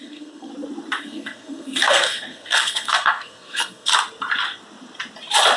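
Footsteps crunching and scraping on gritty debris, a handful of irregular steps, some louder than others.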